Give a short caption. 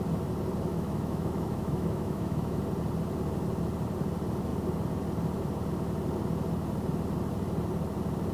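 Truck engine idling steadily, a constant low hum heard from inside the cab.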